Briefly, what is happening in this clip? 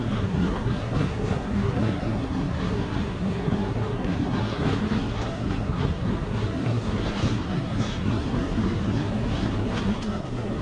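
Loaded coal hopper cars of a unit coal train rolling steadily past, a continuous rumble and rattle of wheels on rail with rapid clicks throughout.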